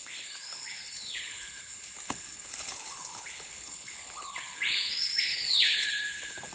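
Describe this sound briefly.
Jungle insects calling.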